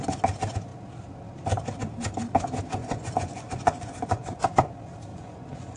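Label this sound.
knife chopping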